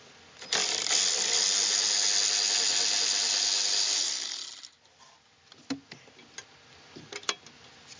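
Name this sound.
power tool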